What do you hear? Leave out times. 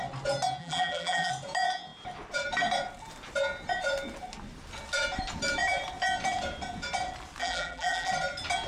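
Metal tie chains clinking and rattling against steel stanchion pipes and the feed rail as tied dairy cows eat, a constant jangle of quick metallic clicks and ringing. The cows give a few low calls.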